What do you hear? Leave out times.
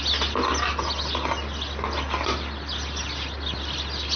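Metal fork clinking and scraping now and then against a ceramic plate while cutting into a slice of flaky börek.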